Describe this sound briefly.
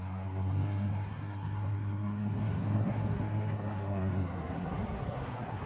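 Road traffic at an intersection.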